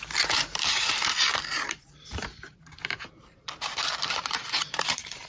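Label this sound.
plastic packaging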